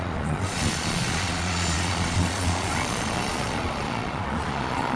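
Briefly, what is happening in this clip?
Freight train's open hopper cars rolling past, their steel wheels squealing high against the rails over a low rumble.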